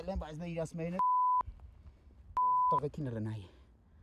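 Two broadcast censor bleeps cut into speech, each a loud, steady, half-second tone, about a second and a half apart, blanking out words.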